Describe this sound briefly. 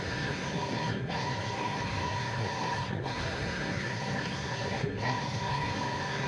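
Wide-format inkjet printer printing on sticker vinyl.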